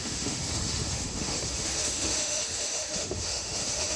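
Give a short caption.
Outboard motor running on a small sportfishing boat, with water rushing along the hull and wind on the microphone; a faint steady whine sits under the noise for most of the time.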